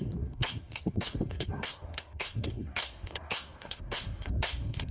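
A Thompson Center T/CR22 .22 LR rimfire rifle firing a string of sharp, quick shots.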